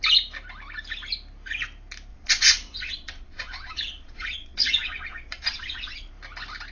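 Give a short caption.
Several budgerigars chirping and chattering almost without pause, a busy stream of many short, sharp, high calls.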